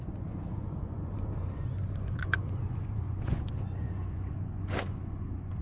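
Spinning rod and reel in use during a cast and retrieve: a swish at the cast, a couple of sharp clicks and further brief swishes, over a steady low rumble.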